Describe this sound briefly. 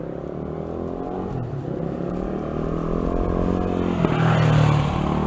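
A motor vehicle passing close by on the street.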